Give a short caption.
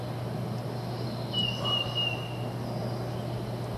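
Outdoor ambience with a steady low hum.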